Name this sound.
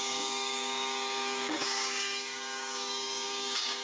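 motor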